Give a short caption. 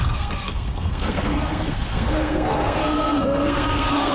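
Electric motors of radio-controlled speedboats whining as they run across the water, the pitch rising and falling as the throttle changes, over heavy wind noise on the microphone.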